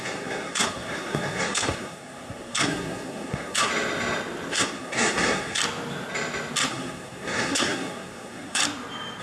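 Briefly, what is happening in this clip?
Large land snail rasping and biting at leaves.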